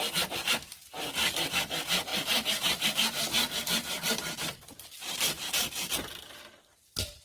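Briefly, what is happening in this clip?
Saw cutting through wood in long runs of quick, even strokes.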